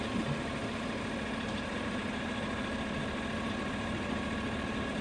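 Lifted GMC Sierra pickup's engine idling steadily.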